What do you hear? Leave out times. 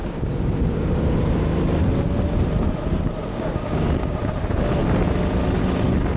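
Go-kart engine running hard, heard from on board.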